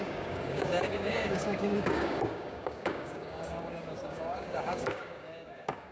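Knife blade chopping down through red snapper onto a thick wooden chopping block as the fish is cut into steaks: about ten sharp, irregular knocks.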